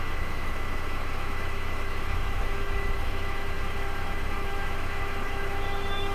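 Electric double-deck passenger train pulling slowly into the station: a steady low rumble with several thin, steady whining tones above it.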